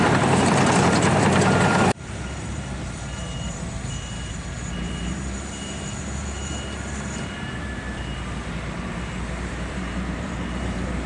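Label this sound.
bulldozer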